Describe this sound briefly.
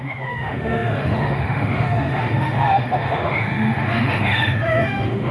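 Gamecock roosters crowing and clucking.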